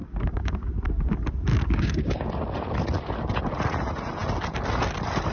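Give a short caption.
Wind buffeting the microphone of a phone held at a moving car's side window, full of rapid pops over a low rumble of the car on the road.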